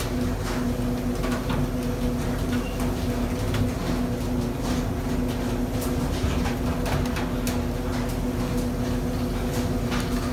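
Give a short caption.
A pole-and-line tuna fishing boat's engines and machinery run with a steady, loud low drone, alongside sea and wind noise.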